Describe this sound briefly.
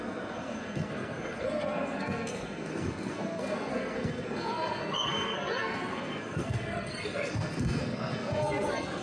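Volleyball being played in a large indoor hall.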